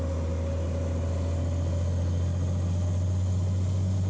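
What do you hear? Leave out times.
Engine of the vehicle being driven, heard from inside the cab on an uphill climb, droning steadily and rising slightly in pitch.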